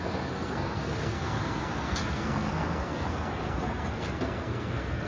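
Steady street ambience of passing road traffic, an even rumble and hiss with no distinct single event.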